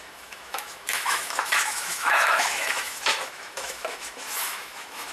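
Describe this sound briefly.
Rustling and crackling of orchid bark mix and roots as a Cymbidium's root ball is picked over by hand, with a few sharp clicks scattered through it.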